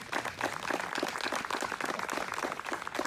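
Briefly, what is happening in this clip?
Audience applauding.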